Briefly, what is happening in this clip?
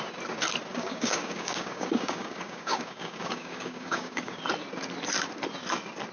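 A person chewing raw fish close to the microphone, with many irregular sharp mouth clicks and smacks.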